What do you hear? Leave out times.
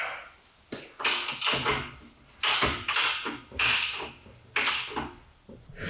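Scattered metal clunks, thuds and scrapes as a KE10 Corolla body shell is rolled over on a home-built rotisserie.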